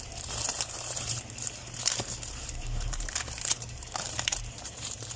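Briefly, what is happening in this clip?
Plastic shrink wrap crinkling and crackling in irregular bursts as a hand works a small drink bottle free of a plastic-wrapped multipack, with a steady low hum underneath.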